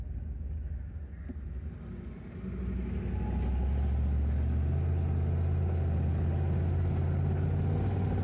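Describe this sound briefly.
350 cubic-inch V8 of a 1990 Chevrolet Camaro IROC-Z running through dual exhaust, heard from inside the cabin while driving. It pulls along at low speed.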